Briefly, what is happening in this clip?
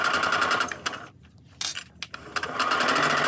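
Brother computerised sewing machine stitching a seam in two runs.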